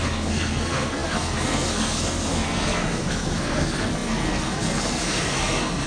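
Steady hissing noise over a low rumble, even throughout with no distinct events.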